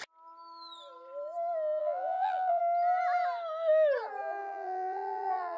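Several wolves howling together: long, overlapping howls that waver and slide in pitch, with more voices joining after about a second.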